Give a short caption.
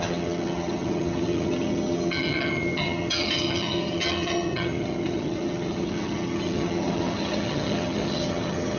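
Motor-driven screw oil expeller running under load with a steady hum, pressing sacha inchi seeds into oil and press cake.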